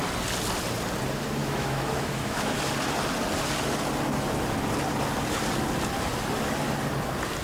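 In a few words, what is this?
motorboat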